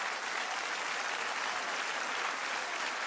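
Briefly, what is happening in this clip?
Large concert audience applauding steadily.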